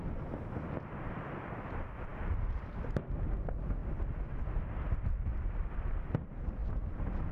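Fireworks display: aerial shells bursting in a continuous rolling rumble of booms, with a few sharper bangs standing out.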